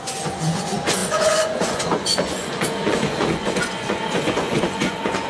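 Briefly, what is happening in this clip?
Low-floor light-rail tram passing close by.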